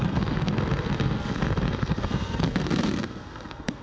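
Fireworks display at its finale: a dense barrage of shell bursts with rapid crackling over a low rumble. It dies down about three seconds in, leaving a couple of single sharp reports near the end.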